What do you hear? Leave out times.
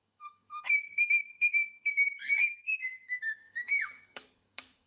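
Cockatiel whistling a tune: a run of clear whistled notes with quick upward leaps, in phrases broken by short pauses. A few sharp clicks come in between.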